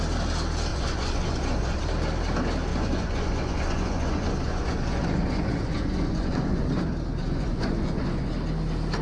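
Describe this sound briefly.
Massey Ferguson MF 254S tractor engine running steadily under load, driving a Welger WSA 350 low-pressure baler through the PTO as it picks up and bales hay.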